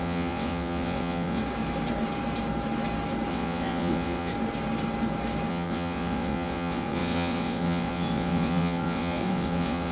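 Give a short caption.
A steady mechanical hum with a constant whine, the low part of the hum pulsing on and off, like a small machine running.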